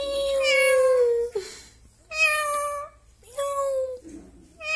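Pet ringneck parrot giving five drawn-out, pitched calls in a row, the second lasting about a second and a half and dropping slightly in pitch at its end.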